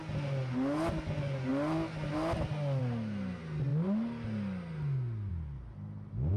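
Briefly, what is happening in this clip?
BMW E92's N54 3.0-litre twin-turbo inline-six, fitted with a sport exhaust, revved hard while parked: a long series of quick free revs, each climbing and falling back, with sharp crackles among the early ones.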